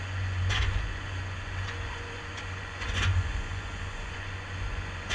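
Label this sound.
track loader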